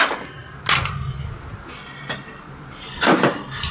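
Handling knocks and rustles from the phone camera being carried about: a few small knocks, a sharp click about a second in, and a scuffing rustle near the end.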